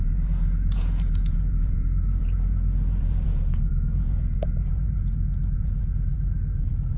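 Low, steady diesel engine rumble of a passing canal workboat, the Port of Fryslân vessel 'Jutrup', starting suddenly just after the start.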